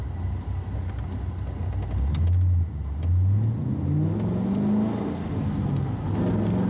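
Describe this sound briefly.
Holden VZ Commodore SS V8 heard from inside the cabin. It starts near idle.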